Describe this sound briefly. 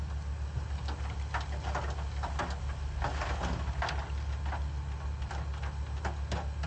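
SHACMAN dump truck's diesel engine running steadily while the hydraulic hoist raises the bed.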